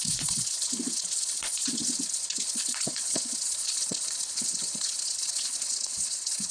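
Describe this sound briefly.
Underwater coral reef soundscape: a dense, steady crackle of countless tiny clicks, typical of snapping shrimp, with scattered louder sharp snaps and short low pulses throughout.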